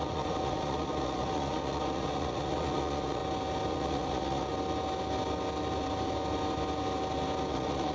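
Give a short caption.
Two Siemens Siwamat washing machines, an IQ 716 and a 7163, running together with their drums turning.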